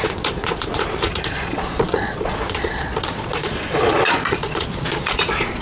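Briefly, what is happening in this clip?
Eating sounds: a spoon clicking and clinking against a bowl, many sharp light clicks scattered throughout, with mouth noises from eating.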